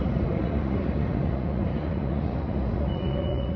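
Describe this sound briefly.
R62A subway train running through the station with a steady, heavy rumble that slowly fades.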